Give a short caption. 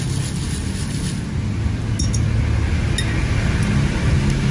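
A hand stirring rolled paper slips inside a round glass jar.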